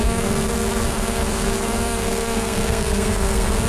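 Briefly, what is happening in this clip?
DJI Mavic quadcopter's motors and propellers whining steadily in flight, a stack of tones that shift a little in pitch now and then, over a low noisy rumble.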